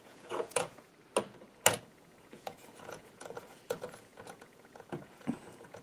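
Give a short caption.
Scattered clicks and knocks of a folding knife being handled and set into the clamp of a Wicked Edge WE130 sharpener.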